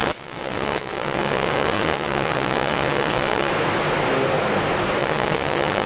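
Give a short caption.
Steady hiss with a low hum underneath.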